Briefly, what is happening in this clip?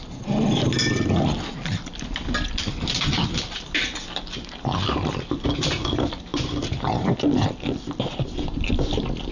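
Bulldog growling in low, drawn-out bouts while guarding its chew bone from another dog, with clicks and scuffles between the growls.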